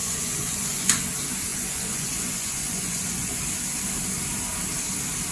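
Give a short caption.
Steady rush of water from a manual bidet attachment's nozzle spraying into the toilet bowl, the flow fed through a mini tankless electric water heater.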